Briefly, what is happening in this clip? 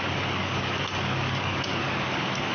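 Steady hum and hiss of running machinery in a straw-making workshop, with a few faint light metallic clicks.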